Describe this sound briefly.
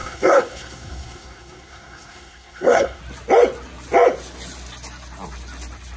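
A dog barking.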